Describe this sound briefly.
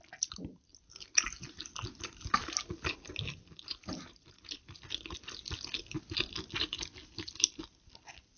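Close-miked mouth sounds of chewing and crunching spicy hot-pot ingredients: vegetables, greens and meat from malatang and malaxiangguo.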